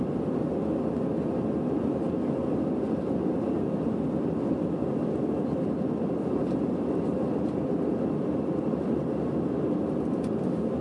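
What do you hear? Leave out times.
Airbus A320 cabin noise in the climb after takeoff: the jet engines and the rush of air over the fuselage make a steady, low, unbroken noise, heard from a window seat over the wing.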